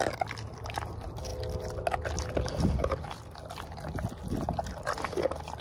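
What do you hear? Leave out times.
Rottweiler chewing on a treat right at the microphone: irregular loud crunches and cracks with wet chewing between them.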